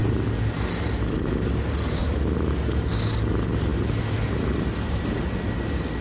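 Domestic cat purring close to the microphone while being scratched around the head and chin: a steady low rumble that swells and eases about once a second with its breathing.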